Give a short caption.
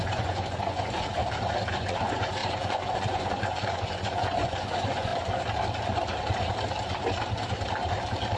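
Fishing boat's engine running steadily.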